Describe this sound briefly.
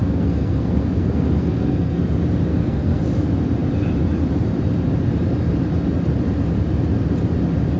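Steady, loud noise of a jet airliner's engines and rushing air heard from inside the cabin.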